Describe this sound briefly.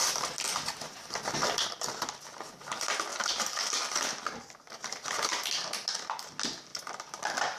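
Toy packaging being pulled and worked open by hand: a dense, irregular run of crackling, rustling and clicking as the ornament is freed from its box.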